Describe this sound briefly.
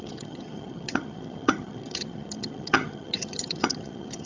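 Irregular small clicks and scrapes of a small tool prying at the bottom plate of a Master Lock 6121 padlock.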